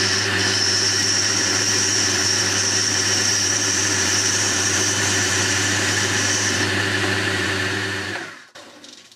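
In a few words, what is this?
lathe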